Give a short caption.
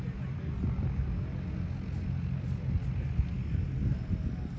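Propeller aircraft engines droning steadily overhead.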